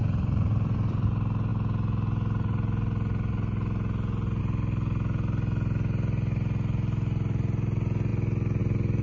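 Small engine-driven water pump running steadily at a constant speed, pumping water out of a pond.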